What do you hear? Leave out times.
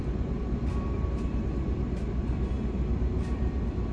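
Steady low rumble of a city bus's engine and road noise, heard inside the cabin of the moving bus.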